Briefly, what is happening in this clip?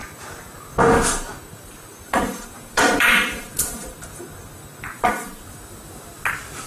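Billiard balls clacking during a shot.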